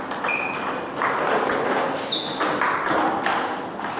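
Table tennis ball clicking off bats and the table in a rally, several sharp ticks a second, with the odd click from a neighbouring table. One bat is faced with Sauer & Troeger Schmerz OX, a spongeless long-pimpled rubber on a RED+BLACK Kazak C blade. Two short high squeaks come about half a second in and a little past two seconds.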